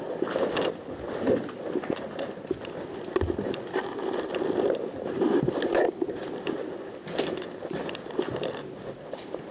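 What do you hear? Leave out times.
Footsteps, scuffs and rustling of clothing and gear as people walk, with several sharper knocks.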